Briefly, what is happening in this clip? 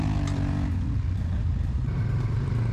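Polaris Scrambler ATV's parallel-twin engine running at low trail speed, its pitch rising and falling with the throttle.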